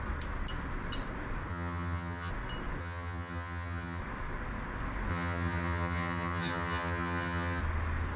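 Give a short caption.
Carving knife slicing small chips from a basswood block: a scattered run of short, scratchy cuts and light clicks over a steady background hiss.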